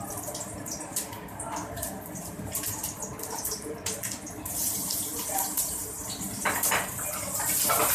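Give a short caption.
Kitchen clatter: utensils and cookware knocking and clicking.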